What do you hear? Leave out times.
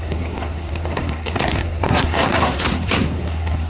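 A sheet of clear vinyl rustling and crinkling as hands press and pull it flat against a bare car door shell.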